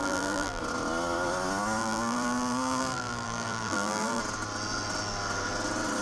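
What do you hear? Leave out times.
Suzuki RM125 single-cylinder two-stroke dirt bike engine being ridden, revving up and dropping back many times as the throttle is worked.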